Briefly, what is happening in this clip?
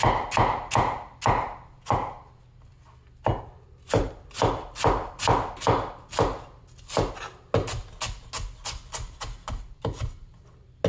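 Big vintage Chinese cleaver chopping red onion on a wooden cutting board.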